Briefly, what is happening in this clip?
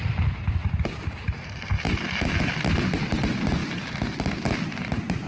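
Aerial fireworks in a dense barrage.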